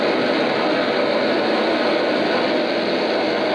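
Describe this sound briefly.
Loud, dense droning noise from a live experimental performance, unbroken throughout, with a low steady hum underneath that steps to a slightly different pitch a few times.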